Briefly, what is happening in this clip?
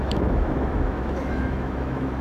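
A vehicle driving, with a steady rumble of engine and road noise and a low hum. It sets in loudly just before and holds steady.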